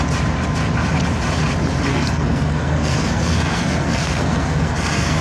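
An engine running steadily with a low, even rumble, and some wind noise on the microphone.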